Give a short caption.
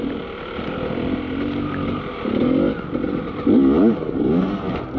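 Beta enduro dirt bike engine revving up and down constantly under throttle while riding over rocky ground, with frequent clattering knocks from rocks hitting the bike.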